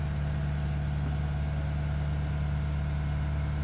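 Diesel engine of a Tadano ATF 100G-4 mobile crane running steadily as it holds a suspended catamaran, a constant low drone with no change in speed.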